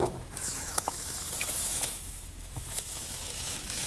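Artist tape being peeled off cotton watercolour paper: one long tearing peel starting about half a second in and lasting close to two seconds, with a few light clicks around it.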